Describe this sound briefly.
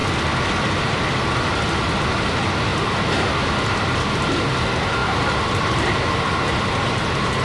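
JR West 223 series electric train running at full line speed, about 122–124 km/h: a steady heavy rumble of wheels on rail and running gear, with faint steady high tones above it.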